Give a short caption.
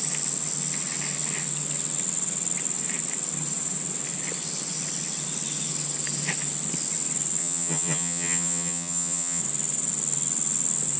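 Steady high-pitched drone of insects in the grass and brush, with a few scattered faint ticks.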